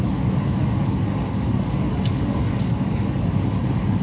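Steady low rumble of a Boeing 737-800's engines and airflow heard inside the passenger cabin during the descent to landing.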